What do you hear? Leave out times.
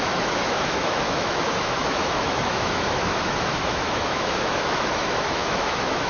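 Heavy rain falling steadily, a dense even hiss.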